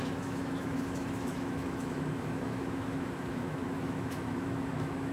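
Steady hum of a commercial kitchen extractor hood fan. A sharp knock comes right at the start, and a few faint ticks follow about four seconds in.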